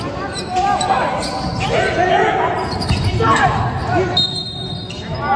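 Basketball game in a large gym: the ball bouncing on the hardwood court amid players' voices calling out, echoing in the hall.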